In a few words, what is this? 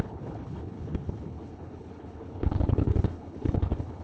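motorcycle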